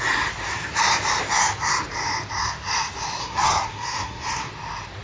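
Dog panting faintly and quickly, about three breaths a second, stopping near the end.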